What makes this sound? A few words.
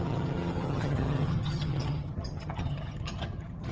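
motor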